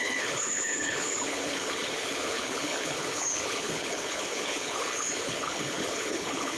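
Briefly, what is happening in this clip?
Shallow stream trickling steadily over stones, with a few short, high chirps over it.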